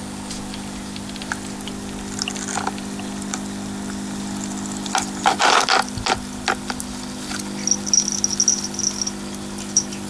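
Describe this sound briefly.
Electric pet water fountain running: a steady pump hum with water trickling over the lid.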